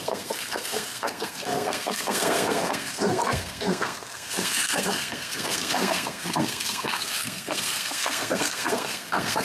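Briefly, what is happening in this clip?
Newborn piglets scrabbling and rustling in wood-shaving bedding, with short pig grunts.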